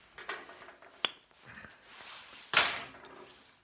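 Small handling sounds of a spark plug being taken to the motorcycle's cylinder head: scattered light clicks, a sharp tick just over a second in, and one louder clack about three quarters of the way through.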